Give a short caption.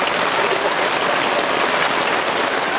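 Steady rain falling, a loud even hiss of many fine drops.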